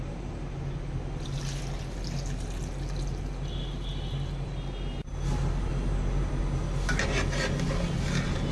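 Water poured from a glass jug into a pot of beef trotter broth, splashing into the liquid. Near the end come a few clinks of a metal spoon against the pot.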